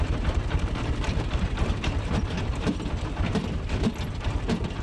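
Tractor diesel engine running steadily under load, driving a PTO screw-cone log splitter as a log is forced onto the spinning cone, with frequent sharp cracks of the wood splitting.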